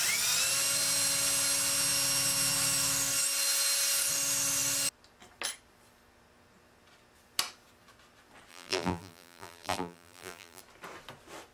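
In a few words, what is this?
cordless drill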